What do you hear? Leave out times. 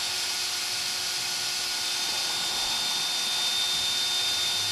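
Cordless drill running at a steady speed with a high, even whine, drilling into a broken exhaust manifold bolt snapped off flush in the cylinder head.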